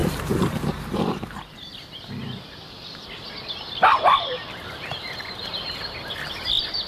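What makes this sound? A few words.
dog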